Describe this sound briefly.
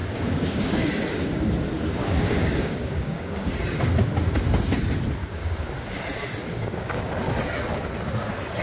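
Railroad train rolling past, a steady rumble with the wheels clicking over rail joints throughout.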